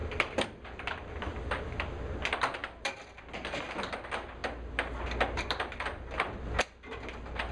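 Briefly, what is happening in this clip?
Air hockey puck and mallets clacking in rapid, irregular strikes, over the steady low hum of the table's air blower.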